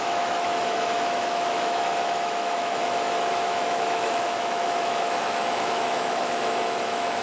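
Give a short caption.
Screw pumps in a paper-mill coating kitchen running steadily: a constant machine drone with a steady mid-pitched whine.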